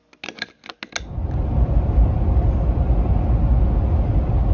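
A few sharp clicks and knocks of the camera being handled, then from about a second in a steady low rumble of road and engine noise inside a moving vehicle's cab.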